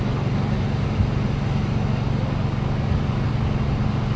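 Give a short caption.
Steady engine noise: a constant low hum with an even hiss over it.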